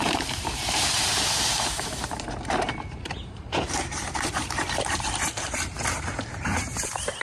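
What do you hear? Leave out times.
Pool filter sand pouring from a bag into a sand filter tank.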